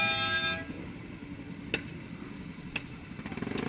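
A vehicle horn sounding steadily, cutting off under a second in. Then low road and engine rumble with two sharp clicks, and near the end an engine rising in pitch.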